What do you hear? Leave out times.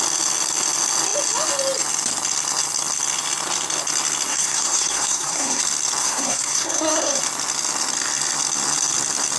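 Small battery-powered toy hamsters running on a plastic playset track, their little motors whirring with a gear rattle.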